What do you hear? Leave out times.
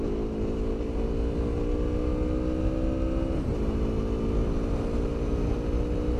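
2021 Aprilia Tuono Factory's V4 engine with Akrapovic exhaust, accelerating hard from a standstill.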